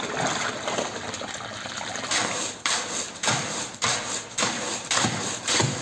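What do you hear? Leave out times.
Hand-mixing mortar with a shovel: repeated scraping strokes of the blade in a steel wheelbarrow as water is poured into the mix. A quieter stretch of tile setting follows.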